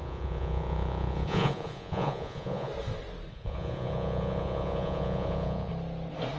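BMW M2 Competition's S55 twin-turbo inline-six running at low revs while the car rolls down off ramps. About one and a half seconds in there is a choppy stretch of knocks and changing engine tones, then the steady engine note returns and fades near the end. The owner likens the stock engine sound to an old tractor.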